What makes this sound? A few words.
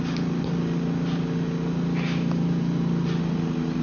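dog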